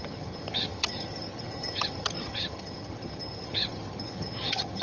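A kitchen knife cutting and trimming a thin tree branch: a few sharp, separate clicks of the blade striking the wood, the loudest about a second in. Short high calls repeat about once a second behind them.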